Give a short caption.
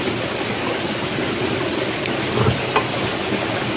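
Mountain stream flowing steadily.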